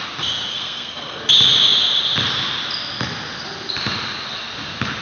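Basketball pickup game on a gym court: the ball bouncing and sneakers squeaking, several high squeaks, the loudest about a second in.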